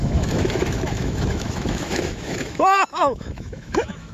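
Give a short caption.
Wind buffeting the microphone of a moving e-bike rider, a steady rumble.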